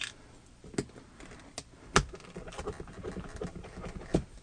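A plastic ink pad is dabbed onto clear acrylic stamps in a stamping platform, giving faint scattered clicks and light taps, four of them sharper.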